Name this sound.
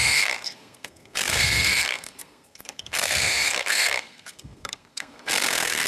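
cordless drill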